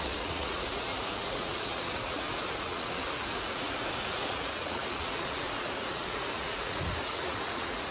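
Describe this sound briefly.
Steady rushing of water pouring through a spillway, with a few dull low thumps.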